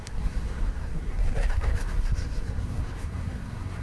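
Fillet knife cutting through a bluegill on a plastic fish-cleaning board, faint scraping and cutting under a low rumble of wind on the microphone that fades near the end.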